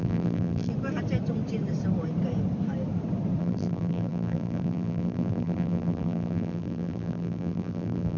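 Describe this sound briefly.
Steady road and engine noise of a moving car heard from inside the cabin, a low even rumble.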